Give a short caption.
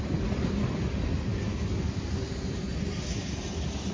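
CN freight train cars rolling past with a steady rumble and wheels clacking over the rail joints.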